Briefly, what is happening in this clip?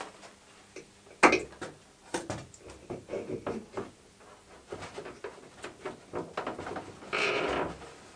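Handling noises as a foam-skinned model aircraft wing is lifted and fitted onto the fuselage: scattered knocks, clicks and short scrapes.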